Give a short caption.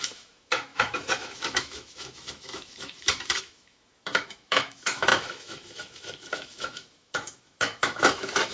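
Screwdriver working screws out of a sheet-steel hard-drive bracket, with irregular metallic clicks, ticks and scraping, broken by a couple of short pauses, along with the clatter of the metal drive cage being handled.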